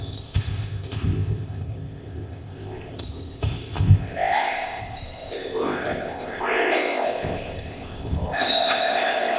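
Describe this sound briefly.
Volleyball being played in a gymnasium: repeated sharp thwacks of the ball being served, bumped and spiked, with players shouting calls, all echoing in the large hall.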